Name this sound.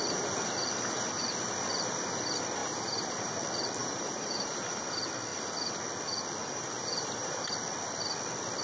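cricket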